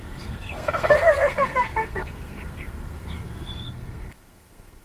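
Outdoor nature ambience with small birds chirping and a steady low background bed. About a second in, a loud burst of a rapid, warbling call, like a gobble, lasts about a second. The ambience drops away sharply near the end.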